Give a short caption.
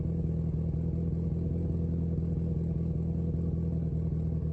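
Mitsubishi Evo X GSR's turbocharged 2.0-litre four-cylinder engine, fitted with GSC S2 camshafts and running on ethanol, idling steadily during its cold-start warm-up, heard at the exhaust tip.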